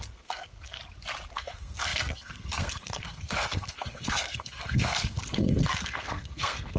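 Muddy shallow water splashing and sloshing as hands scoop and churn through wet mud, in irregular wet splashes, loudest about four and a half to five and a half seconds in.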